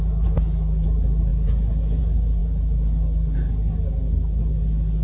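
Steady low rumble, with one faint click about half a second in.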